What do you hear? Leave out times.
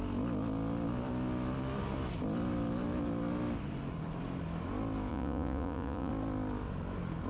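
KTM motorcycle engine running under way, its pitch rising and falling over and over with the throttle.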